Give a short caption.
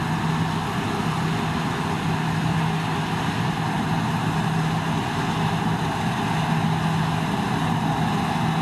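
Claas Lexion 750 combine harvester running steadily while cutting and threshing winter barley: a constant engine and machinery drone with a steady low hum, growing a little louder as the combine comes closer.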